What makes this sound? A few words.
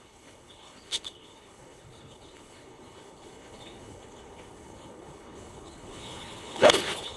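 golf club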